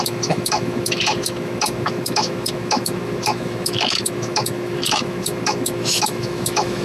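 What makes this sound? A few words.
pocket watch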